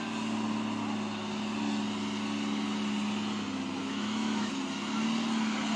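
Truck engine running close by: a steady hum that wavers up and down in pitch a few times in the second half.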